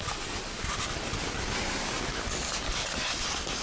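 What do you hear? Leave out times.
Handling noise on a handheld camera's microphone during a slow pan.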